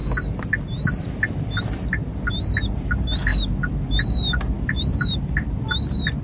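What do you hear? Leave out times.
Button quail chicks, five days old, peeping without pause.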